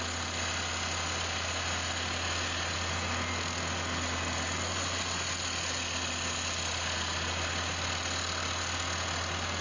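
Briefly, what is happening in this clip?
RF-System HSF 65 hydraulic high-speed stump grinder on an excavator, its spinning cutter wheel milling steadily into a tree stump, with a steady low engine drone underneath.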